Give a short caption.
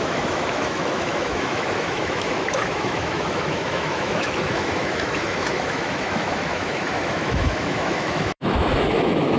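Creek water running steadily over rocks.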